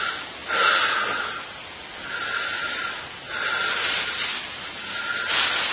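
A man taking slow, deep breaths in and out, a series of long breathy swells about a second each.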